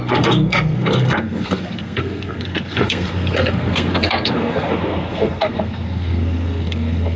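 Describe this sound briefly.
Ratchet wrench clicking in short irregular runs, with metal clinks, as the mounting bolts of a stuck brake wheel cylinder are worked loose.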